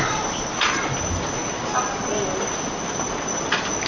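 Crickets trilling steadily at one high pitch, with two sharp clicks, about a second in and near the end, from a lighter being sparked to light a cigar.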